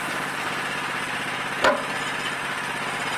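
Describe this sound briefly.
Woodland Mills portable bandsaw mill's gas engine idling.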